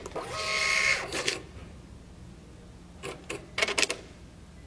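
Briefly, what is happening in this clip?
Star Micronics TSP650II thermal receipt printer printing its self-test page: a run of clicks.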